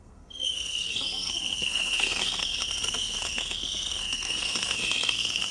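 Multishot fireworks cake firing a rapid stream of whistling penlids. It starts about half a second in, and from then on many overlapping shrill whistles sound continuously, with repeated rising glides, along with dense crackling and pops.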